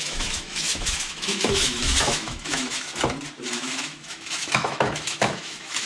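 Aluminium foil crinkling and rustling as a long sheet is handled and spread out flat, with irregular crackles throughout.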